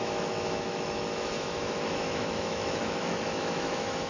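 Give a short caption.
Sun Joe electric pressure washer kicking on as the spray gun's trigger is pulled.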